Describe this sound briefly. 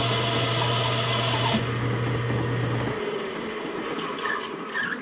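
Wood lathe running with the spinning buckthorn mallet blank being worked against a tool or abrasive. The sound comes in several separate stretches that start and stop abruptly.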